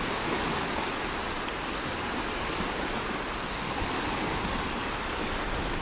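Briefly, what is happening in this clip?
Small wind-driven waves breaking and washing steadily onto the shore, a continuous rushing noise, with wind buffeting the microphone.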